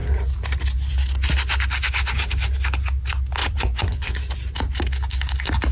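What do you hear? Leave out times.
Scissors cutting paper in many quick snips.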